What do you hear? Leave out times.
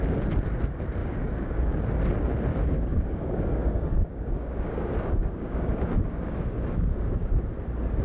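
Wind buffeting the microphone on an open safari vehicle driving along a dirt track, over a steady low rumble of the engine and tyres. The noise is loud and gusty.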